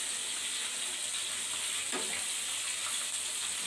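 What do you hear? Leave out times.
Pabda fish and drumstick pods sizzling steadily in hot oil in a wok, with a few light clicks of a metal spatula.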